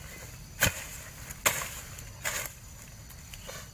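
A hand hoe chopping into soil and dry grass: three sharp strikes a little under a second apart, then a fainter one near the end.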